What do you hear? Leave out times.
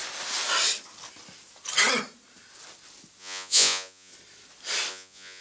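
A man gasping and groaning on the floor after being punched in the face.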